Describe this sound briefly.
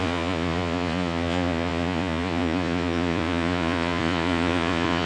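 Liebherr wheel loader's diesel engine running steadily.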